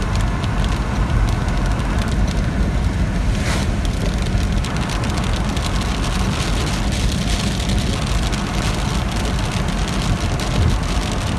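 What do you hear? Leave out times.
Steady rain noise over a constant low rumble.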